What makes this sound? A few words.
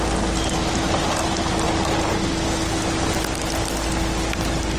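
rain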